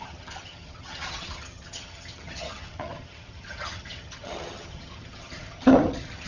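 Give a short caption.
Workshop clatter from handmade padlock production: scattered light clicks and taps of small metal parts over a steady low machine hum.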